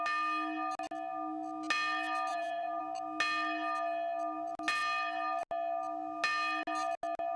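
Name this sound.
church bell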